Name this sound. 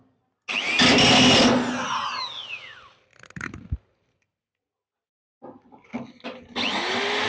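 drill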